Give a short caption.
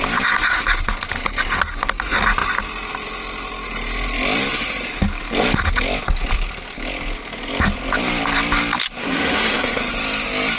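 Dirt bike engine revving up and down over and over, with branches and brush scraping and slapping against the bike and rider and frequent sharp knocks from the rough trail.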